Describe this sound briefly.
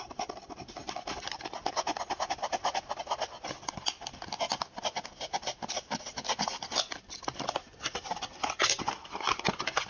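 Small cardboard boxes being handled and opened by hand: scattered clicks, taps and scrapes of card.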